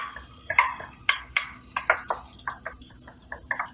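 Small kitchen bowl being emptied into a saucepan, with a utensil scraping and knocking against the bowl and ingredients dropping into the pan: a run of short, irregular clicks and taps.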